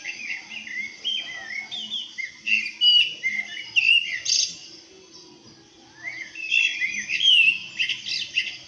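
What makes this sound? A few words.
birds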